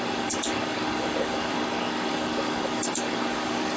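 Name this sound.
clicks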